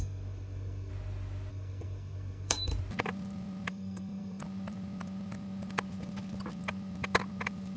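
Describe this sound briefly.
Handheld pen spot welder fusing nickel strip onto 21700 lithium-ion cells: a string of sharp, irregularly spaced snaps over a steady electrical hum, with runs of faint high ticks between them.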